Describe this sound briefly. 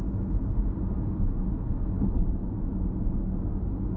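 Car driving at speed on an expressway: a steady low rumble of tyre and road noise with engine drone, unchanging throughout.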